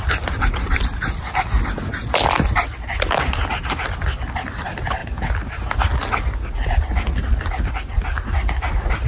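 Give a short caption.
Jack Russell terrier panting on a walk, faint, amid light ticks.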